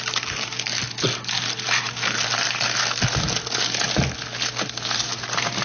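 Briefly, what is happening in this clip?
Crinkly packaging being handled.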